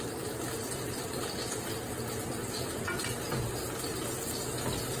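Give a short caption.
Burger patty sizzling steadily in a stainless steel frying pan.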